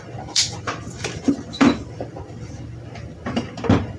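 Handling clatter on a wooden workbench: several sharp knocks and smaller ticks as a power drill and a plug on its cable are picked up and set down. The loudest knock comes about two seconds in.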